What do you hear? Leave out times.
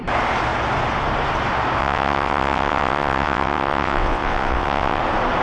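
Jet airliner engine noise in two parts. First an Airbus A350 taxiing, its engines giving an uneven rumble.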